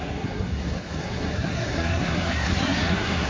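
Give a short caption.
Fire engines driving by on a cobbled street, their diesel engines and tyres rumbling, louder and softer as they pass.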